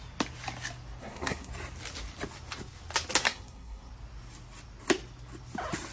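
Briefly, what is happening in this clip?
Small cardboard boxes being opened and handled on concrete.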